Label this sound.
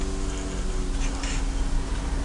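paintbrush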